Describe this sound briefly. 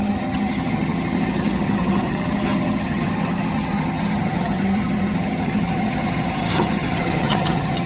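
JCB 3DX backhoe loader's diesel engine running steadily at work, with a few sharp knocks.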